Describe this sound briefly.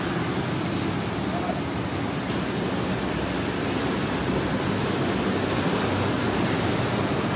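Steady noise of rain and passing traffic on a wet city road, with a brief car horn toot.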